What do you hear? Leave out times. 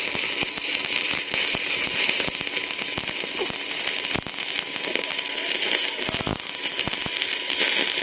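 Stick-welding (shielded metal arc) electrode arc crackling and sizzling continuously while laying a bead on a steel channel.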